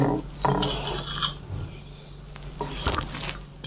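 A steel bowl being handled: a few separate clinks and knocks of metal, with light rustling between them.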